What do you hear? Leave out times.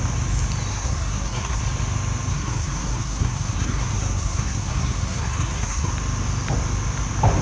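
Steady outdoor background of a low rumble under a continuous high-pitched insect drone.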